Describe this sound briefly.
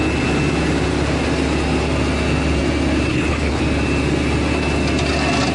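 Asphalt paver's diesel engine running steadily at close range while paving, a deep hum with a steady high whine over it.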